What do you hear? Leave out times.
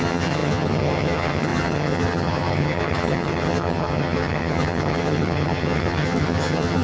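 Rovos Rail passenger carriages rolling past close by, their wheels clattering rhythmically over the rail joints.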